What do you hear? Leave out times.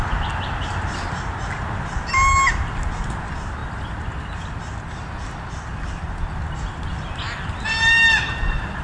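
Red-tailed black cockatoo calls: a dozen or so short, rasping, honk-like calls at irregular intervals, some in quick pairs.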